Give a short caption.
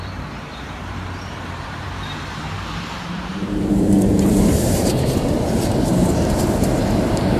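Riding inside a Queensland Rail electric suburban train: a steady running noise with two steady droning tones, and wheels clicking over the rails.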